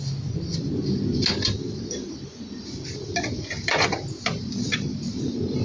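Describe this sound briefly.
Metal hand tools clinking against the fuel-injection fittings of a diesel engine.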